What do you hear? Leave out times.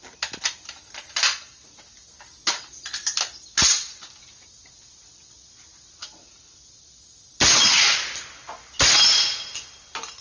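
A few metallic clicks of the rifle being handled and loaded.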